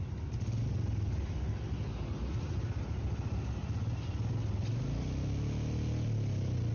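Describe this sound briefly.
Several motorcycle engines running close by, with revs rising a few times as bikes pull away; loud throughout.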